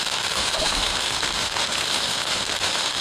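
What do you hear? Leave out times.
Chicken wings sizzling and crackling in hot oil in a frying pan, a dense hiss with constant fine pops.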